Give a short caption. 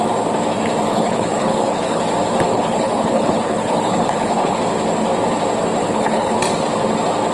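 Paint shaker machine running with a steady rattling rumble while it mixes a can of tinted paint.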